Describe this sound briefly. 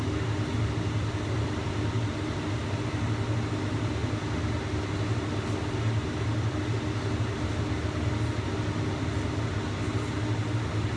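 Steady low rumble of a lit gas burner under a lidded wok of boiling steaming water, with a steady hum.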